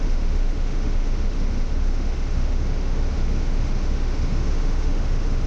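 Heavy monsoon rain pouring down steadily: a dense, even hiss with a deep low rumble beneath it.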